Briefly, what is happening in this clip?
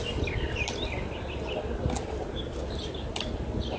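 Steady low outdoor rumble with many short, high bird chirps scattered through it.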